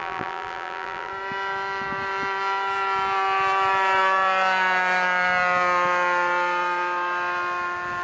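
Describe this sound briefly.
Super Tigre 51 two-stroke glow engine with a Pitts-style muffler on an RC model plane in flight, running steadily at a high drone.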